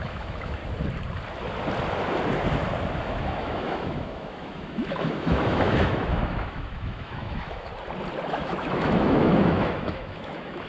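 Sea waves breaking and washing up a beach, the surf swelling about every three to four seconds, with wind buffeting the microphone.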